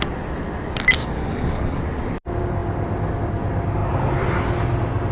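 Steady engine and road noise heard from inside a vehicle cab cruising at motorway speed, with a few short clicks about half a second in. The sound cuts out completely for a moment about two seconds in, where the recording jumps to another clip, then the same steady drone carries on.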